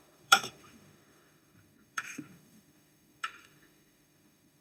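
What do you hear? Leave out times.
Close-miked chewing and mouth sounds from someone eating chicken curry and rice. About a dozen sharp clicks and clinks come at irregular intervals, from a metal spoon scooping against a ceramic plate.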